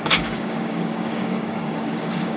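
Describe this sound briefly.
Dishes and camp gear being handled.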